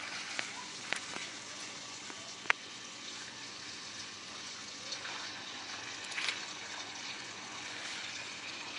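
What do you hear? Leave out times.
Water running from a garden hose onto the soil around the base of a tree, a steady splashing hiss.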